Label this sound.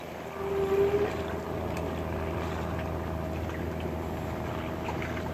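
boat engine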